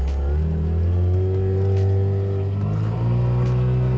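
A motor vehicle's engine running steadily, its pitch stepping up about three seconds in as it revs higher.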